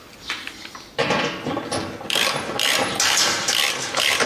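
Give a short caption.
Hand ratchet wrench clicking as it turns a bolt holding a steel engine skid plate to its mounting bracket. The clicking comes in runs.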